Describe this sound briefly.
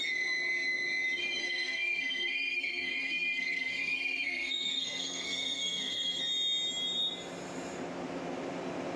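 JR West 115-series electric train rolling along the platform, its wheels squealing on the rail in high, steady tones over the running noise of the cars.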